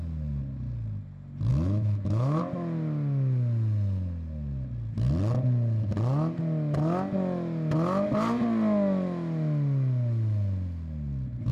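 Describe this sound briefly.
Flat-four sports car engine through an aftermarket exhaust, revving up hard and dropping back again and again as it is driven through the gears, with sharp pops between the pulls.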